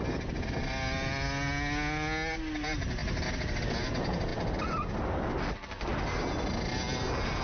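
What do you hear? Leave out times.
Generic Trigger SM 50's 50 cc two-stroke engine, fitted with an aftermarket Turbokit exhaust, pulling hard under way. Its pitch climbs in several runs, each broken off by a gear change, over steady wind rush.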